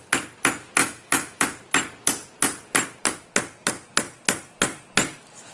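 Ball peen hammer striking a steel punch held on a brass hinge laid on a vise's steel anvil, a steady run of sharp metallic taps with a brief ring, about three a second. The strikes dent the hinge for a hammered, hand-forged look. They stop about four and a half seconds in, the last one the loudest.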